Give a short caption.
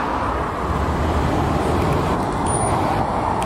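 City buses and car traffic driving past on a busy road, with engine hum and tyre noise.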